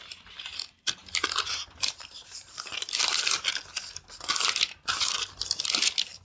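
Thin Bible pages being turned and leafed through, rustling and crinkling in irregular bursts.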